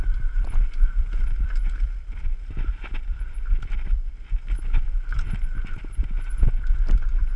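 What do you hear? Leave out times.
Mountain bike descending a rocky forest trail at speed, with constant rattling and clattering from the bike over rocks and roots. A steady low rumble of wind and vibration on the microphone runs underneath.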